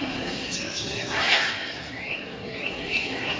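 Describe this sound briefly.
A flock of caged budgerigars chirping and chattering in many short overlapping calls.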